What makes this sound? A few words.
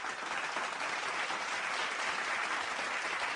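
applause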